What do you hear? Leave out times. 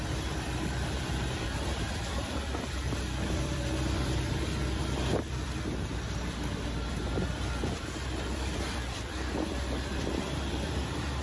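ATV engine running steadily while the ATV is ridden across a mowed field, a constant low hum with no revving.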